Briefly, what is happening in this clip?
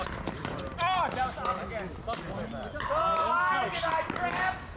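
Pickleball paddles hitting a plastic pickleball: a quick run of sharp pops during a rally at the net, with more pops from games on nearby courts.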